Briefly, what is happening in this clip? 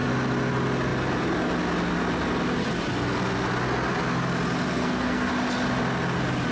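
Liebherr T 236 mining dump truck's big diesel engine running as the truck moves off, its note stepping up and down in pitch.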